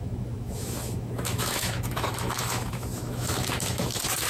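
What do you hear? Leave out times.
Plastic packaging crinkling as it is handled.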